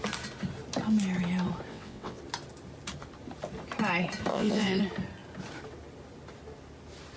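A woman's voice making two short wordless sounds, amid scattered light clicks and taps of handling a printer's power cord as it is plugged in.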